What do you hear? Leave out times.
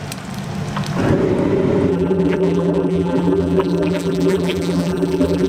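Eggs frying in hot oil in a wok, sizzling with dense crackling spits over a low steady hum.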